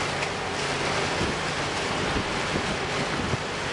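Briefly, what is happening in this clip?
Water rushing and splashing along the side of an inflatable containment boom as it moves through the sea, over the steady hum of a boat engine.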